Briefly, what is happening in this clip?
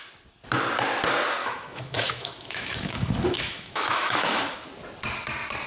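Hammer knocking apart a wooden epoxy-pour form to free a cured epoxy tabletop, in quick runs of sharp taps and knocks.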